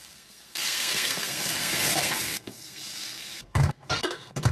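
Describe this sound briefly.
Kitchen prep sounds: a chef's knife cutting and chopping on a wooden board.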